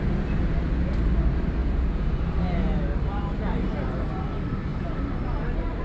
Yonghe District, New Taipei City - SoundWalk